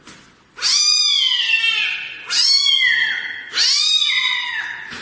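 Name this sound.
cat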